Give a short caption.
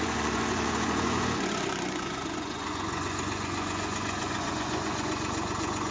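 Swaraj 744 FE tractor's three-cylinder diesel engine running steadily under load while pulling a planter, getting steadily louder as it draws near.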